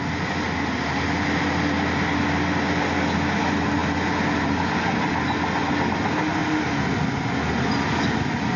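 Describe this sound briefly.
Diesel engine of heavy earthmoving machinery running steadily, with an even hum.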